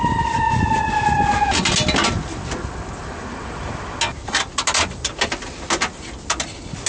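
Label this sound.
hand tools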